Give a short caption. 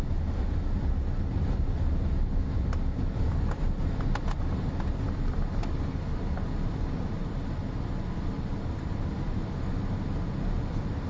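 Steady cabin noise inside a Boeing 787-8 airliner in flight: a low rumble of airflow and its Rolls-Royce Trent 1000 engines, with faint steady tones above it.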